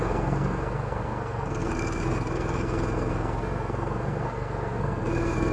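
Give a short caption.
BAWAD long-tail outboard motor running steadily under load, driving a small boat through thick marsh grass.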